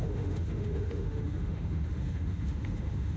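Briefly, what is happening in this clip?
Jet airliner cabin noise during the landing rollout: a loud, steady rumble from the engines and the wheels on the runway, with a faint engine tone slowly falling as the jet slows.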